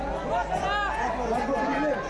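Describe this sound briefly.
Several people talking over one another, overlapping chatter with no single voice standing out.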